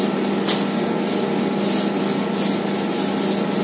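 A felt whiteboard duster wiping writing off a whiteboard in quick back-and-forth rubbing strokes, about three strokes a second.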